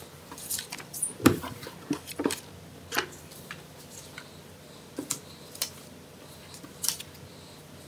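Paper cards being slid and shuffled by hand on a tabletop: scattered light rustles and taps at an uneven pace, with one duller knock about a second in.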